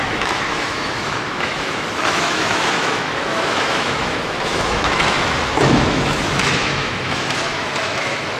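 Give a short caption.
Ice hockey play in a rink.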